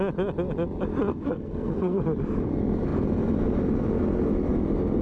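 Honda CRF250 Rally motorcycle's single-cylinder engine running steadily at a cruising speed of about 50 km/h, under a steady rush of riding noise. A voice calls out during the first two seconds.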